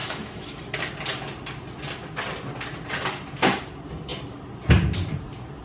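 Kitchen handling noises: a plastic bag rustling and a run of small knocks and clicks, then a louder, deep thump about five seconds in as an upper cupboard door is opened.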